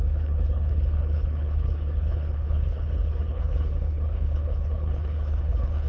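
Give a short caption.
Semi-truck's diesel engine and drivetrain running with a steady low rumble, heard inside the cab while the truck rolls slowly at low speed.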